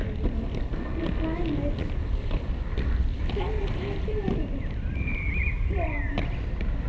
Beselich Niedertiefenbach, Grabenstr. - quiet summer evening
quet summer evening in small viallge. two kids are still on the street, nothing special happens.